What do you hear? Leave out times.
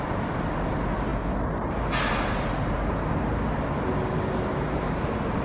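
Steady distant road traffic noise, a low rumble under a hiss.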